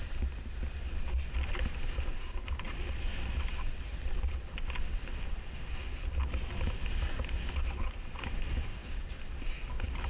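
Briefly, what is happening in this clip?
Skis scraping and hissing through chopped-up snow on a steep descent, in irregular strokes with each turn. Wind buffets the microphone as a steady low rumble underneath.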